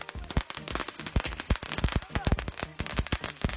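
A ground firework crackling and popping, a rapid, irregular run of sharp cracks several times a second.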